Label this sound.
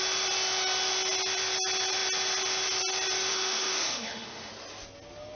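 router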